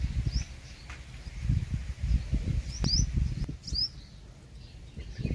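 A few short, high-pitched chirps from a purple sunbird, the clearest two around the middle, over an uneven low rumbling that comes and goes and is the loudest sound.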